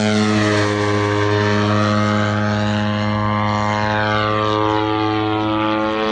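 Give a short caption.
DLE 120 twin-cylinder two-stroke gas engine driving the propeller of a large radio-controlled Yak 55M aerobatic plane in flight.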